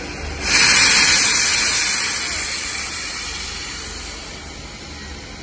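Steam locomotive blowing off steam: a loud hiss bursts out suddenly under a second in, then fades away over a few seconds to a steadier hiss. The steam is jetting low down at the front, typical of the cylinder drain cocks being opened.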